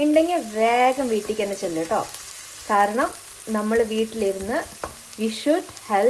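Sliced red onion and garlic sizzling in oil in a pot, stirred with a wooden spoon, under a person talking.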